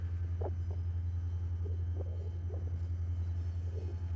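Steady low rumble of the diesel locomotive KCS 2821 approaching slowly at the head of the weed spraying train.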